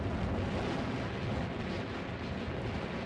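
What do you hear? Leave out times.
Strong wind buffeting the camera microphone.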